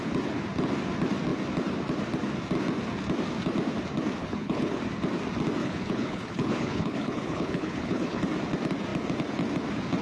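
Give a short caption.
Fireworks and firecrackers crackling in a dense, unbroken stream of rapid pops.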